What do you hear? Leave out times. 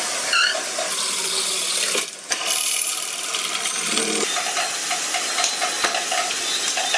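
Woodworking machinery: a bandsaw cutting wood gives way to a belt-driven wood lathe spinning a round wooden blank while a hand-held turning tool scrapes and cuts its face with a squealing, rasping noise. The sound changes abruptly several times.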